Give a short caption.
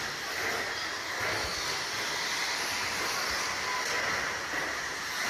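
A pack of electric RC stadium trucks racing: a steady high whine of motors and tyres scrubbing over the dirt.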